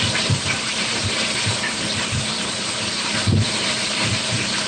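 Chicken back pieces sizzling steadily in hot oil, with a soft knock about three and a half seconds in.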